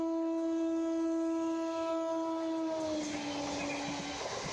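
Train horn sounding one long steady blast, dropping slightly in pitch about two and a half seconds in and fading out, over the rumble and clatter of a train running on the track. The sound cuts off abruptly at the end.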